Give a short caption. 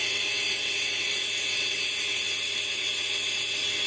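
EagleTec mini CNC wood lathe spinning a wooden blank while its cutter head cuts along it in a single pass, a steady high-pitched whine mixed with the hiss of wood being cut away and chips flying.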